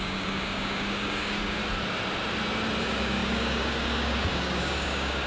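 Steady machinery noise in a chassis dyno cell: an even, loud rushing with a low hum underneath, with no revving or change in pitch.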